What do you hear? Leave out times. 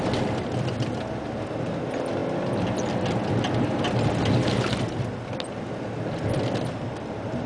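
Isuzu Giga dump truck driving over a rough gravel road, heard from inside the cab: the diesel engine running steadily under constant rattling and clicking as the truck jolts over the stones.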